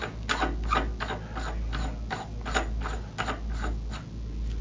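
Metal suppressor mount being spun down hand tight onto the suppressor's threads, giving a run of light clicks, about four a second, that stops near the end.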